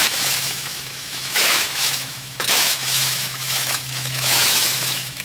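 Dry sugar cane leaves crackling and rustling as they are stripped off the stalks, in several rough strokes.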